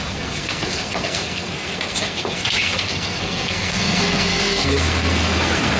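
Scattered light clicks and scrapes of a spoon on a metal cake mold as batter for kue klemben is ladled in over a wood fire, with a faint sizzle. About four seconds in comes a short hiss, then a steady low hum.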